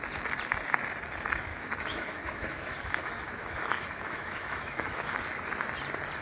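Irregular crunching and clicking of travel over a dirt-and-gravel path, over a steady outdoor hiss, with faint high bird chirps now and then.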